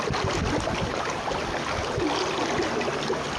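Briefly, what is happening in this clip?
Coastal ambience: wind on the microphone over a steady wash of surf.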